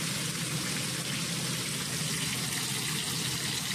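Oil sizzling steadily around a whole chicken deep-frying in a skillet.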